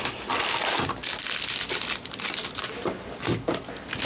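Plastic foil trading-card pack wrappers crinkling and rustling as they are handled, with a few sharp clicks and taps.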